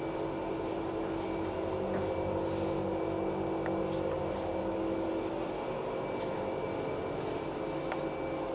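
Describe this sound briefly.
Steady hum of a room's air-handling fan.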